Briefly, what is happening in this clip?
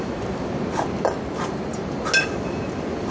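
A pair of 20 kg kettlebells clinking against each other a few times as they are worked through a double-kettlebell set.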